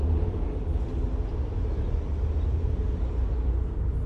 Maribor, Studenci station, cargo terminals - industrial sounds
a train, sound from inside a factory buildung, voices.
(SD702 DPA4060)